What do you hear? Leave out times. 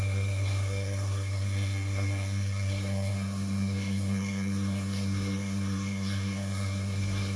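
Bucket milking machine running.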